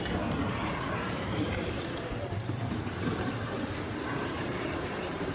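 Exhibition-hall ambience: a steady wash of indistinct background voices with a model train running on the layout's track, with a few faint clicks.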